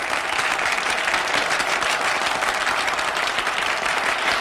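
Audience applauding steadily, a dense patter of many hands clapping, on a vinyl record of a live comedy performance.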